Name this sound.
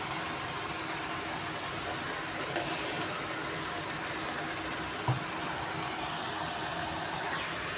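stir-fry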